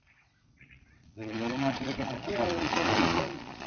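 Chopped silage being pushed into a woven plastic feed sack, a rustling, crunching noise that starts about one and a half seconds in and is loudest near the end, with quiet men's voices over it.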